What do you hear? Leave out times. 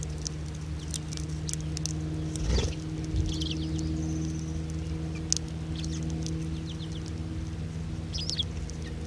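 Cassin's finches feeding on the ground, giving short, scattered high chirps, with fine clicks of seed being pecked.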